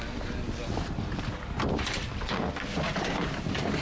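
Wind buffeting a camera microphone in a steady low rumble, with men's voices talking indistinctly over it from about two seconds in.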